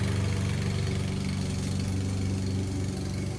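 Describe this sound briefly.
Husqvarna walk-behind petrol lawn mower engine running steadily while the mower cuts grass.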